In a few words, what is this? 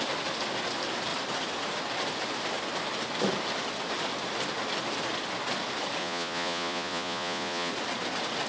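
rain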